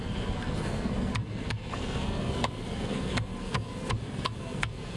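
Large knife chopping and shaving raw jackfruit against a wooden block: about ten sharp chops at an uneven pace, over a steady low background rumble.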